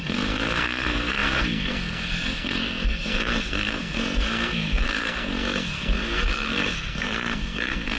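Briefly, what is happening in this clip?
Dirt bike engine revving up and down over and over as the rider accelerates and shifts round a motocross track, heard from a helmet-mounted camera, with scattered sharp knocks as the bike hits ruts and bumps.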